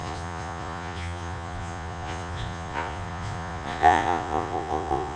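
Chopsticks clinking against a hot pot: a few faint knocks, then a short run of light clinks and clatter about three and a half seconds in, over a low steady hum.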